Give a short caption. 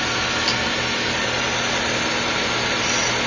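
Honda CR-V's four-cylinder engine idling steadily, heard close up in the open engine bay.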